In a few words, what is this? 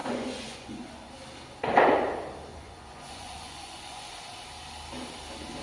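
rolling pin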